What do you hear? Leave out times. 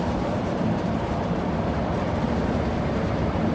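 Steady engine drone and tyre noise heard inside a tour coach cruising at motorway speed.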